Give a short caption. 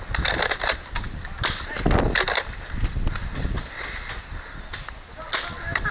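Nerf foam-dart blasters clacking as they are primed and fired.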